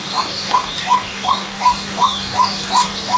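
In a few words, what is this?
waterhen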